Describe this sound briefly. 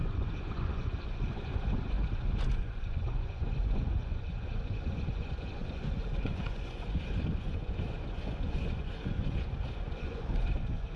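Wind buffeting the microphone of a camera on a moving bicycle: a steady, heavy rumble, broken by a few sharp clicks.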